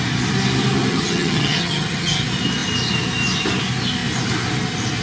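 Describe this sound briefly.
A steady low mechanical drone, like a motor engine running.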